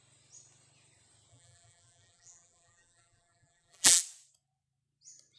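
A single sharp shot from a marble gun about three and a half seconds in, dying away within half a second, over a faint steady low hum.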